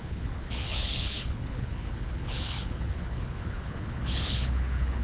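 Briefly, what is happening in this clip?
Crow cawing: five harsh calls at uneven intervals.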